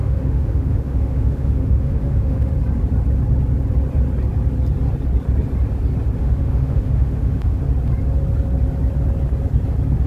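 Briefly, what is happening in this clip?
Harbour ferry under way: a steady low engine rumble with a faint hum above it, and wind buffeting the microphone.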